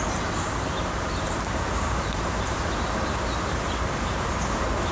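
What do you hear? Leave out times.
Steady backyard ambience, an even outdoor hiss.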